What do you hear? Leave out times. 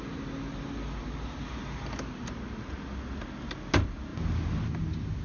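Sharp plastic clicks and knocks as the Honda N-VAN's folding seats are handled: latches releasing and seat panels being pushed and set down.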